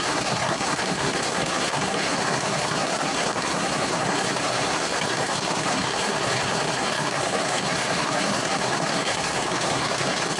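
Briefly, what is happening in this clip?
Treadle-driven Singer 66 sewing machine stitching steadily at speed during free-motion quilting, a fast, even clatter of needle and mechanism without a pause.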